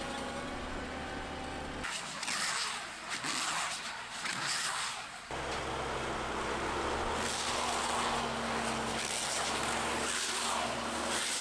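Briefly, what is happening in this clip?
Fendt 712 tractor's engine running under load while a Göweil square-bale wrapper picks up and wraps square hay bales, with a whining tone that wavers in pitch over the engine.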